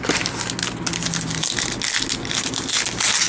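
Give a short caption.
Foil wrapper of a trading-card pack being torn open and crumpled by hand.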